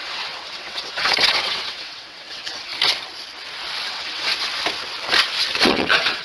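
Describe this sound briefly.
Rustling and scraping with several sharp knocks and clicks at uneven intervals.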